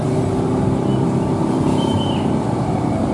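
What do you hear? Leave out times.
Motorcycle traffic crossing the railway, with several small engines running and passing close by over a steady low rumble. A few faint high chirps can be heard, which may be birds.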